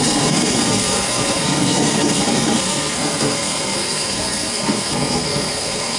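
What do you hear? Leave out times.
1963 General Electric Thinline through-the-wall air conditioner just switched off: refrigerant flowing on through its coils after the compressor stops, a steady sound that fades away.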